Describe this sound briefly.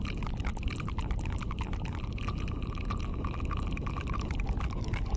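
Close-miked ASMR 'helicopter' trigger sound: a steady, loud rush of rapid clicking and rubbing over a low rumble.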